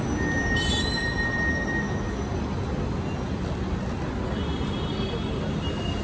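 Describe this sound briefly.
City street traffic noise, a steady rumble.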